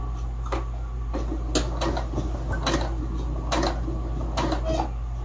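Domestic sewing machine stitching slowly around the edge of a patch, its needle mechanism ticking faintly at an uneven pace as the fabric is guided, over a low steady hum.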